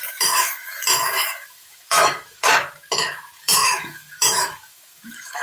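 Metal utensil knocking and scraping against a wok while stir-fried spaghetti is tossed: a run of sharp clinks and scrapes, roughly one every half second to second, easing into a softer stirring rustle for the last couple of seconds.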